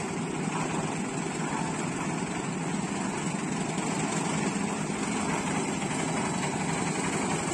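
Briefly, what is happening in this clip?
Portable concrete mixer's small engine running steadily at an even speed.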